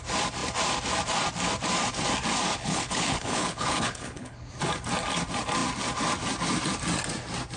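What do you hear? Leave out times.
A wooden board scraping over wet concrete in repeated back-and-forth strokes as a fresh slab is screeded and smoothed.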